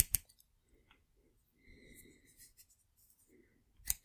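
Scissors snipping three times in quick succession right at the start, sharp metal blade closures.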